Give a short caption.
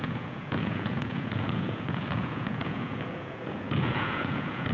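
Several basketballs being dribbled on a gym floor, with players' footsteps: a dense, irregular clatter of bounces.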